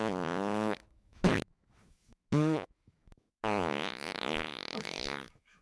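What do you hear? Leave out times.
A series of farts: short blips and longer drawn-out, rasping ones whose pitch wavers. They are separated by abrupt cuts to silence.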